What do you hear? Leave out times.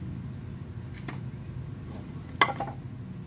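Old wooden boards knocking against each other as they are handled and stacked.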